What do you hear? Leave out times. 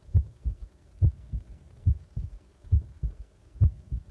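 A human heart at rest, beating steadily.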